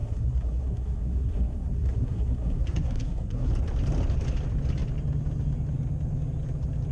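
A vehicle driving slowly, heard from inside the cab: a steady low rumble of engine and road, with a slight swell about halfway through.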